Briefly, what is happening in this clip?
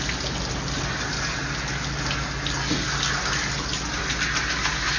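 Water hissing from a handheld bathing sprayer as it rinses shampoo out of a dog's coat, spattering into the grooming tub.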